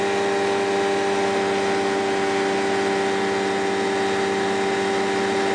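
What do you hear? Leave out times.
Engine and propeller of a Rans Coyote ultralight droning steadily in flight, heard from inside the cockpit. Its pitch shifts slightly a few times.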